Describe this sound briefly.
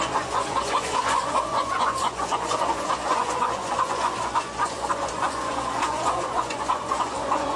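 Many caged laying hens clucking and calling over one another in a continuous dense chatter, with a steady low hum underneath.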